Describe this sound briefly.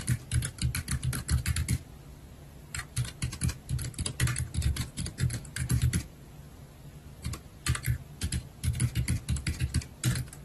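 Keychron K3 low-profile mechanical keyboard with black switches being typed on quickly.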